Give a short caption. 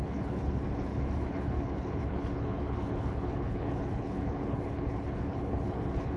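Engine and road noise inside a vehicle's cab at highway speed.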